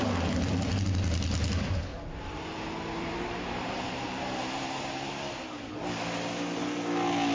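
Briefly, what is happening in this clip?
Porsche 804 Formula 1 car's air-cooled flat-eight engine being revved repeatedly, its pitch rising and falling.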